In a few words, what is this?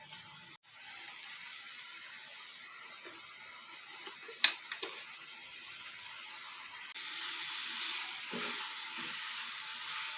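frying food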